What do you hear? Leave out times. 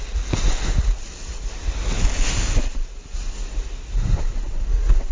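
Wind buffeting the microphone.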